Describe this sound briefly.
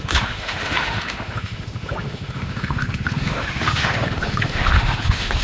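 Shallow water sloshing, trickling and splashing around legs wading through flooded mangrove mud, in irregular bursts, with a few sharp clicks from a hooked stick probing the mud.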